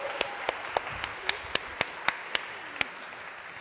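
Audience applause dying away, with one set of sharp, close claps about four a second that stop about three seconds in.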